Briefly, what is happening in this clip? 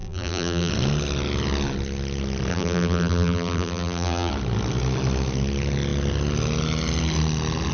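Compact demolition derby car's engine revving hard, its pitch climbing and falling again and again as it accelerates and backs off, with a few sharp knocks and rattles early on and again later.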